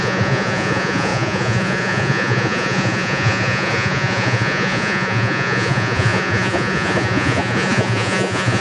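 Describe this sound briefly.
Loaded Southern Pacific coal train passing close by: diesel locomotives running with a deep steady drone, and the hoppers' steel wheels clacking over the rail joints. It stays at one steady level throughout.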